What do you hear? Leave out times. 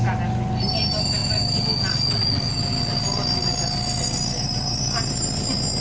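Interior sound of an Irisbus Citelis 10.5 m CNG city bus on the move: a low engine drone with a thin whine that rises and drops several times as the bus pulls away, shifts and slows, with rattles and clicks from the body.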